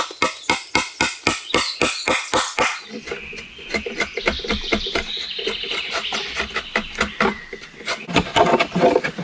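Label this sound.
woodworking tools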